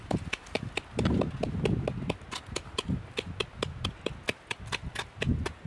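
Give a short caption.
Pestle pounding chillies and garlic in a coconut-shell bowl.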